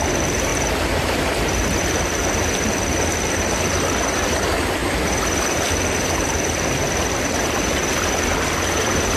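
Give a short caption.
Steady rush of stream water running.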